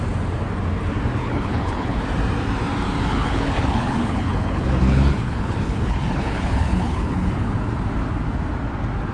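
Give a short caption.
City street traffic: cars driving by with a steady low rumble, and one vehicle passing close.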